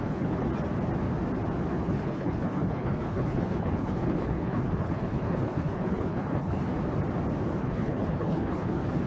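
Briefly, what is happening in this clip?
Boeing 777 passenger-cabin noise: a steady, unchanging rumble of engine and airflow noise.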